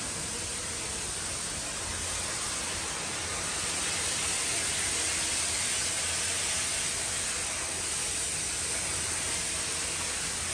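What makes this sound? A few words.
hiss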